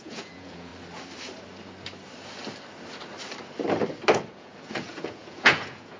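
A scattered string of sharp knocks and clatters, typical of drawers and cupboard doors being opened and shut in a room. There is a loud pair of knocks about three and a half seconds in, and the loudest single knock comes about five seconds in.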